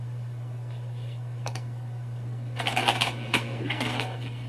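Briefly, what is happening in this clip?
Computer keyboard typing: a few isolated key clicks.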